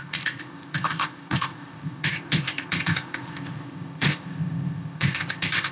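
Typing on a computer keyboard: irregular quick runs of key clicks with short pauses, and one louder keystroke a little past the middle.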